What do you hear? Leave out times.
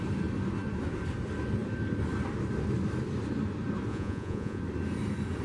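Coal train's open-top cars rolling steadily past: a continuous rumble and rattle of steel wheels on the rails, with high wheel squeal rising now and then.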